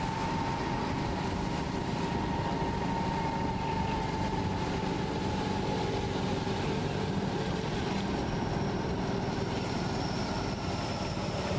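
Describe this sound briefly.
Honda commuter motorcycle engine running steadily while ridden.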